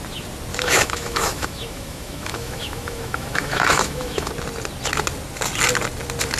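Paper seed packet crinkling and rustling as it is handled: several short crackly rustles, the loudest about four seconds in.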